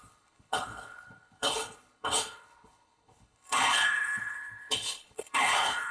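Metal spatula knocking and scraping against a metal wok during stir-frying: about eight strokes, each leaving the wok ringing and fading away, with the two loudest strokes in the second half.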